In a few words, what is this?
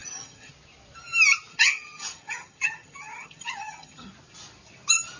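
puppy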